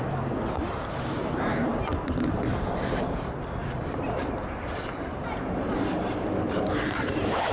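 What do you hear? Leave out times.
Distant shouts and voices of footballers on an open pitch, with a few short knocks and a steady low hum underneath.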